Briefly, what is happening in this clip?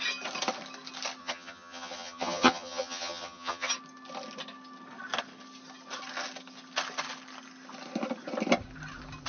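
Plastic food packets crinkling and rustling, with irregular light knocks and clicks as packages are taken out of a pantry cabinet and dropped into a plastic basin. A steady low hum runs underneath.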